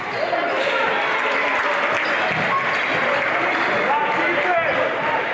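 Basketball dribbled on a hardwood gym floor during live play, under a steady din of crowd voices and shouting.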